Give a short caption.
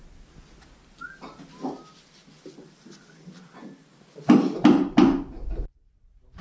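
Blows struck on the wooden deck planking.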